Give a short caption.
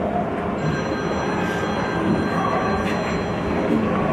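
Ice hockey arena sound during play: a steady murmur of distant voices and calls over the rink.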